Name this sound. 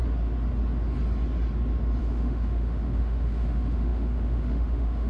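room hum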